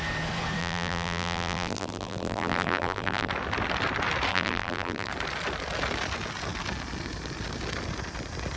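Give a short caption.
A few sharp clicks and rustles of a motorcycle helmet being fastened.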